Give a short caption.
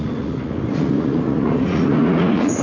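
Vertical sliding chalkboard panels rolling along their tracks as they are pushed up and down.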